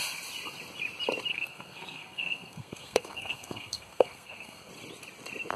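Birds chirping again and again in short high notes. Now and then there is a sharp click or tap, like a footstep on dry ground.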